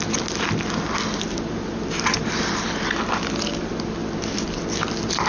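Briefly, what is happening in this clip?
Scattered small crunching, tearing and wet clicking sounds of raw raccoon meat and fat being handled and cut, over a steady low hum.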